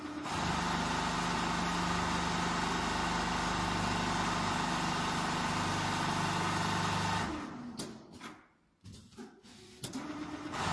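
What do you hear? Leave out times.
Richpeace four-head CNC pattern sewing machine stitching quilting lines through fiber-filled jacket panels.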